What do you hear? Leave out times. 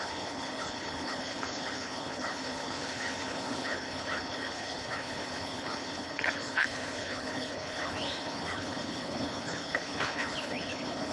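Early-morning woods ambience: a steady high insect drone with scattered short bird chirps throughout.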